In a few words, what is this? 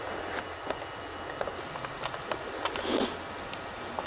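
footsteps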